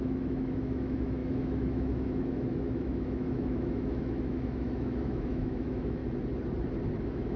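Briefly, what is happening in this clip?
Car cruising steadily on a highway: a constant low rumble of road and engine noise.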